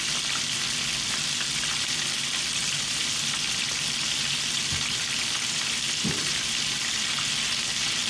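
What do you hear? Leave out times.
Flour-and-egg-coated chicken pieces frying in oil in a deep stainless-steel pan: a steady sizzle with a few small pops.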